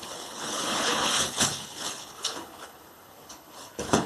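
A soft-sided suitcase wrapped in plastic film being pulled out of a cardboard shipping box: rustling and scraping of plastic and cardboard, with a few knocks, the loudest near the end as the case is set down.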